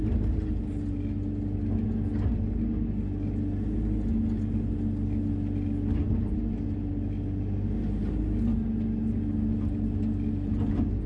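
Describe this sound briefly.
Diesel engine and hydraulics of a Hyundai 140 wheeled excavator running steadily under working load, a constant low rumble with a steady hum, while the bucket digs and scrapes grass and soil. A few faint knocks break through now and then.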